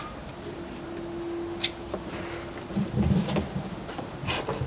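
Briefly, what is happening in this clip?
Tibetan terrier puppies playing: scattered scuffles, knocks and thuds.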